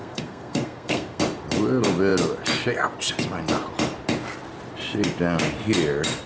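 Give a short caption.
Hand hammer striking a red-hot railroad spike on a steel anvil, shaping the forged lion head.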